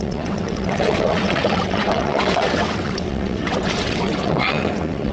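A hooked bass being netted beside a boat: irregular splashing and sloshing of water at the hull, with two sharp knocks near the end, over a steady low hum.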